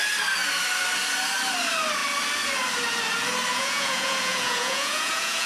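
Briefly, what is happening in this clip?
Corded circular saw cutting through particle-board subfloor between the joists, its motor whine starting abruptly and dipping and recovering in pitch as the blade bogs under load.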